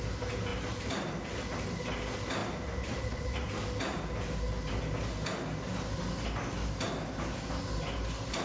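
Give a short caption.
Dark-ride car rumbling and rattling along its track, with many small knocks, over a steady electrical hum.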